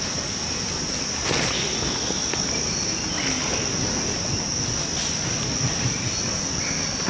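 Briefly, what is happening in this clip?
Steady high-pitched insect chorus in tropical forest.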